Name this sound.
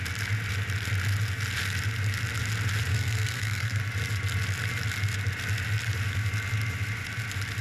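snowmobile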